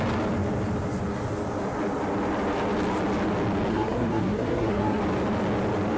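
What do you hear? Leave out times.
Very loud, steady engine noise of a military aircraft in flight, close to overloading the phone's microphone.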